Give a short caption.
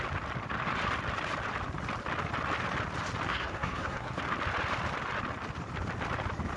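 Diesel-hauled passenger train running at speed: a steady rush of wheels on rails and wind past the microphone, heard from on board.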